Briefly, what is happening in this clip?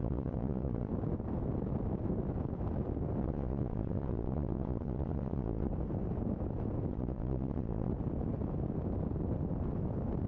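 Wind rushing over the microphone of a camera mounted on the roof of a car moving at highway speed: a steady, deep rushing noise without a break.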